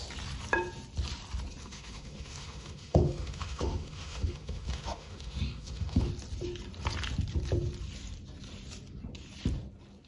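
Gloved hands mixing raw turkey wings with wet seasoning and olive oil in a glass bowl: irregular soft squelching of the coated meat, with short squeaks scattered through.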